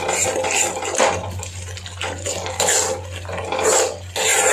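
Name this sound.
ladle stirring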